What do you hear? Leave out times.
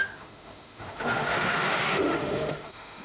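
Many marbles rolling and clattering down a wooden marble-run track in a dense rattle of clicks.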